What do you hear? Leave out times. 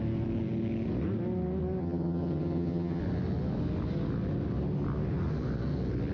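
Motocross bike engine at full throttle.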